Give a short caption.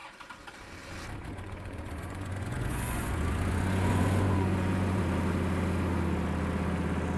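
Kubota M5700 tractor's five-cylinder diesel engine being cranked by its starter in about five separate bursts as fuel is drawn back into the lines after a lift pump change.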